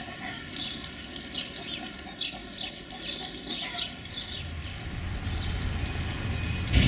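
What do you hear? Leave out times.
Songbirds chirping, many short falling chirps one after another.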